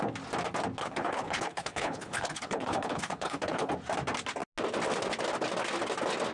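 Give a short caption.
Heavy rain drumming hard on the roof and glass of a vehicle, a dense steady patter of impacts heard from inside the cabin.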